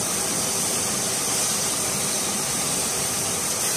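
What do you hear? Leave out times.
Water from a garden hose spraying onto cars: a steady, loud hiss, with voices in the background.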